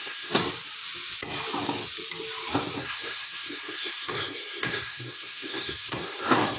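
Vegetables sizzling in oil in a steel kadai while a metal spatula stirs and scrapes them in quick repeated strokes.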